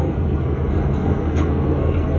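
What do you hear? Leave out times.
Hybrid city bus with a Cummins ISB 6.7 diesel and BAE HybriDrive electric drive.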